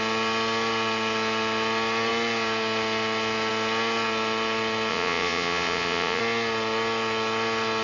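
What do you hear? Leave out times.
V-Bat 3.0 RC tail-sitter VTOL model hovering.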